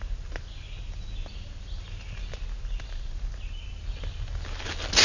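Footsteps through dry fallen oak and beech leaves: soft scattered leaf rustles, then a loud crunch of leaves near the end. Faint, repeated high chirps sound in the background.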